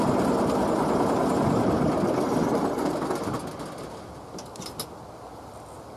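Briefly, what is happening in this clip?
A heavy construction machine's engine running steadily.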